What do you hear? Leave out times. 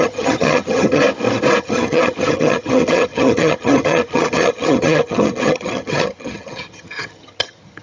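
Small Silky handsaw cutting by hand through a red cedar stair stringer, finishing the inside corner of a notch left uncut by a circular saw.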